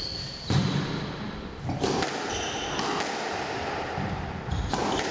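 Squash rally: the hard rubber ball cracks off rackets and the court walls in a string of sharp knocks a second or so apart, with short high squeaks from court shoes on the wooden floor.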